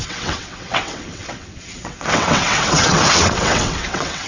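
Rustling of fabric and a shopping bag as a dress is handled and pulled out, with a soft click about a second in and the rustling loudest for a couple of seconds past the middle.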